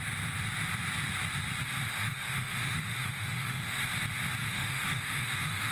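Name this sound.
snowmobile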